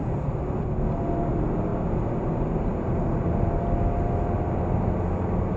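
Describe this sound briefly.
Steady road and engine noise inside a moving car, heard through a dashcam: a low rumble of tyres and engine with a faint whine that comes and goes.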